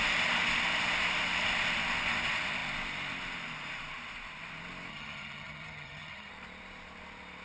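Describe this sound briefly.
BM Motard 200 supermoto's 200 cc engine running under way, with loud wind rush over the engine note.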